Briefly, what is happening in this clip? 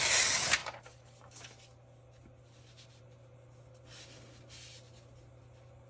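Paper being torn, in two stretches.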